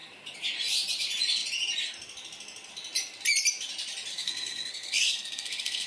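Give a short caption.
Caged lovebirds chattering: a dense, continuous stream of rapid, shrill chirps and squeaks, with brief lulls.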